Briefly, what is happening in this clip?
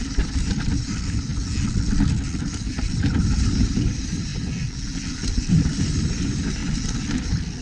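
Mountain bike riding fast over a dirt trail: steady rumble of tyres and wind on the microphone, with constant rattling over the rough ground.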